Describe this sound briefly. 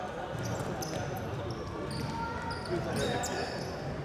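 A basketball bouncing on a hardwood gym floor and sneakers squeaking as players run, with players' and spectators' voices calling out, echoing in a large sports hall.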